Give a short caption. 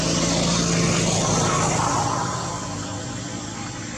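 An engine passing by.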